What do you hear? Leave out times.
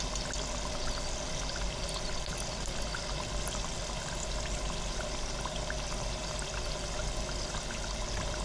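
Hot oil in an electric deep fryer bubbling and sizzling steadily around a loempia (spring roll) frying in the basket, with fine crackles running through it.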